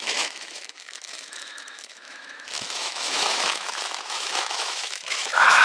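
Crinkling and rustling, as of a plastic bag being handled, with a louder, brief rustle about five and a half seconds in.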